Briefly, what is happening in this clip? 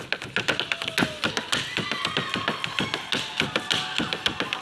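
Tap shoes striking a stage floor in unaccompanied solo tap dancing.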